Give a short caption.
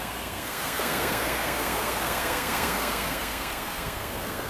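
Small sea waves breaking and washing up a dark pebble beach.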